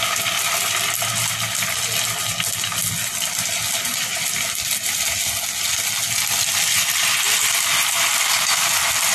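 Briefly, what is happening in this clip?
Batter-coated pointed gourd (potol) strips sizzling in hot oil in a frying pan.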